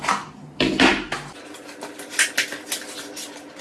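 A small cardboard box being handled and its snug lid worked open: rubbing and scraping of card, with a sharp knock about a second in, then a run of light clicks and taps.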